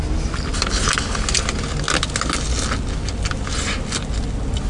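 Paper burger wrapper rustling and crinkling as a burger is handled and lifted for a bite, with a few sharp crackles about one second and two to two and a half seconds in, over a steady low hum.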